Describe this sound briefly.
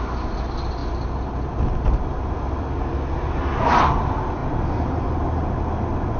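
Mercedes-Benz car driving through city traffic, heard from inside the cabin: a steady low rumble of engine and tyres on the road, with a few brief whooshes.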